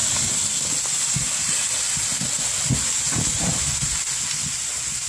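Ribeye steaks topped with pats of butter sizzling on a grill grate over a live wood fire: a steady hiss as the butter melts onto the hot meat, with a few faint pops.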